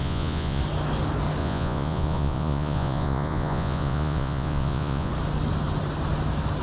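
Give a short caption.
Steady rush of flowing river water with a constant low machine hum beneath it.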